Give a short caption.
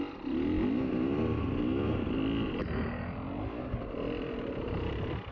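Enduro dirt bike engine revving up and down again and again under load on a steep rocky climb, blipped and held as the rider works the throttle. Knocks and clatter from the bike bouncing over rock run through it.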